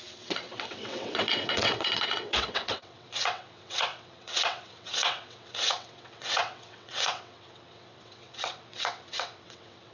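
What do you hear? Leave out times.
Plastic produce bags and containers crinkling and rustling as vegetables are handled in the fridge's vegetable drawer.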